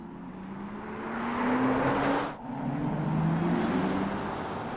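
BMW iX3 electric SUV driving past at speed: a rising electric drive hum over tyre and road noise that swells to a peak about two seconds in. The sound breaks off suddenly, then picks up again with more rising hum that fades as the car moves away.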